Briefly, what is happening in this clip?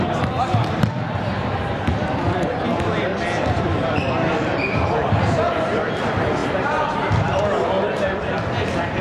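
Players' voices calling and shouting in a gymnasium, with a ball bouncing repeatedly on the hardwood floor during a game of handball.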